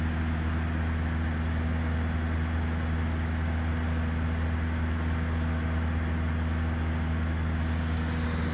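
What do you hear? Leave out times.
Cessna 152's four-cylinder Lycoming engine and propeller droning steadily in flight, heard inside the cockpit as a loud, even low hum with a few fixed tones.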